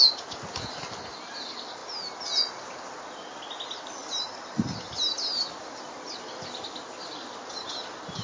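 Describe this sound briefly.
Small songbirds chirping and twittering.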